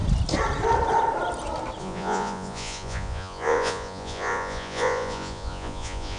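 A Dobermann giving a series of short yips and barks, about five in all, while jumping up at its handler.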